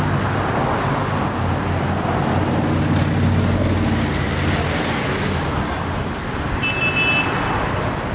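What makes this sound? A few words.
ambient noise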